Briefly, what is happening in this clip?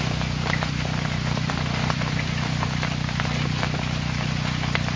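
Steady rain with scattered small drips and ticks of water landing, over a steady low hum.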